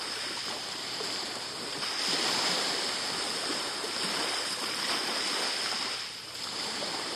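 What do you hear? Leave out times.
Small sea waves washing in and out over a shingle beach.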